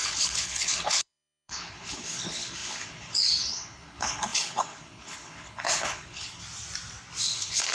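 Scattered rustles and light scuffs, with a brief high-pitched chirp a little before the middle and a louder rustling burst near the end. The sound cuts out completely for about half a second near the start.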